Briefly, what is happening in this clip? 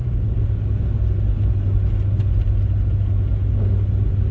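Steady low drone inside the cabin of a Chrysler 300C with its Hemi V8, cruising with tyres running on a snow-covered road.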